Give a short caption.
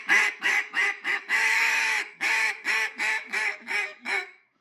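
Double reed duck call (the Nose Dive) blown to imitate a plain hen duck: four runs of quacks.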